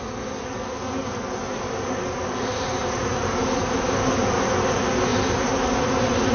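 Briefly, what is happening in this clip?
A colony of honeybees humming steadily in an open hive.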